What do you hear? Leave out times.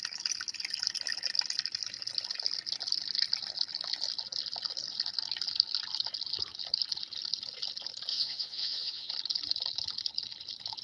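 Small tabletop rock fountain running: water pouring and trickling over stacked stones into its basin in a steady splashing hiss.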